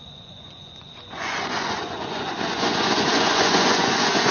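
A Vanita flower-pot (anar) fountain firework catches about one and a half seconds in and sprays sparks with a steady, dense hiss that grows louder a second later.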